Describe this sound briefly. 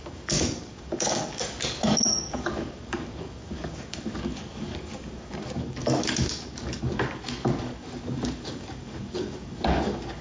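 Scattered knocks, clicks and scraping from bar clamps and parallel clamps being set and tightened across glued walnut miter joints.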